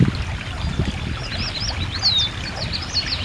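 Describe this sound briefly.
River water trickling and lapping around a canoe, with a couple of soft low knocks. A songbird sings short phrases of quick, high, down-slurred notes several times through it.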